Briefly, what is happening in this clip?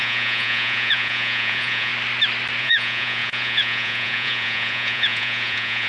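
Osprey chirping: about eight short, sharp, slightly rising chirps spaced irregularly.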